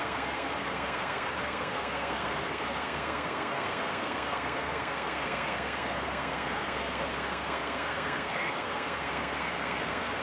台板產業道路, Daren Township, Taitung County - On the bridge
On the bridge, traffic sound, Dog barking, Bird call, Stream sound
Zoom H2n MS+XY
Daren Township, Taitung County, Taiwan, 13 April 2018